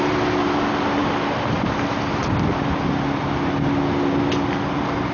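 Steady road-traffic noise with a low engine hum, plus a couple of faint light ticks.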